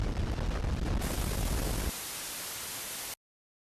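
A loud deep rumble of earthquake shaking, with a steady static hiss joining about a second in. The rumble drops out about two seconds in, leaving only the static, which cuts off suddenly to silence near the end as the live camera feed goes dead.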